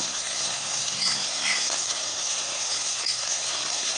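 Onion and ginger-garlic-tomato paste frying in hot oil in a kadhai: a faint steady sizzle with a few small pops and crackles.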